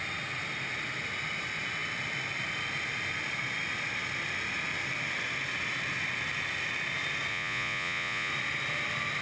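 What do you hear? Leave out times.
BMW 330xd's straight-six turbodiesel, its particulate filter removed, running under load on a chassis dynamometer, together with the spinning rollers and tyres, as a steady loud noise.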